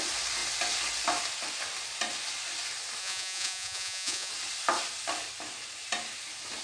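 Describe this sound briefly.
Diced potato, green beans and grated carrot frying in oil in a metal kadai with a soft sizzle, stirred with a wooden spatula that knocks and scrapes against the pan at irregular moments.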